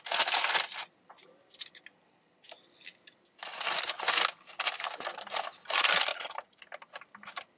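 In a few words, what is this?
paper packaging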